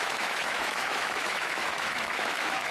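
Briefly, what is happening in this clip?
Large audience applauding steadily, a dense wash of clapping.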